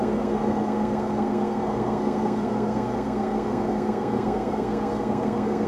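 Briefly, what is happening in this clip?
Boiler room room tone: a Lynx condensing boiler and its plumbing running steadily, a constant machine hum with several steady tones over a low rushing noise.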